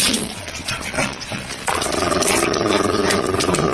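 Small dog growling: a brief sharp yelp near the start, then from about two seconds in a steady, rattling growl, which the owner likens to a car exhaust.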